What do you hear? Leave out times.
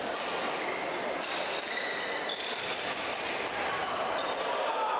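Badminton doubles rally: rackets hitting the shuttlecock, with sports shoes squeaking and footsteps on the hall floor, echoing in a large hall.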